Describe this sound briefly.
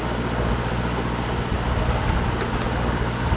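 Fishing boat's engine running with a steady low hum, with wind and water noise over it.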